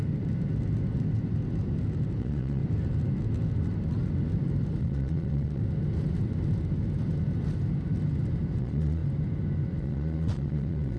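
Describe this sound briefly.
Cabin noise of a Boeing 737-900ER heard from a window seat beside the engine.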